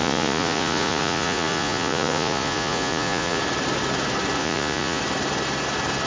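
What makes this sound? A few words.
aircraft engine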